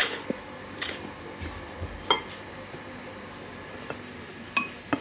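Instant noodles being slurped into the mouth: two short slurps in the first second or so, then a few faint clicks while chewing.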